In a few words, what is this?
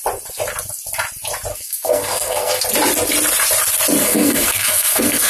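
frying egg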